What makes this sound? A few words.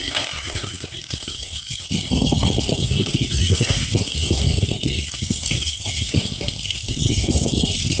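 bicycle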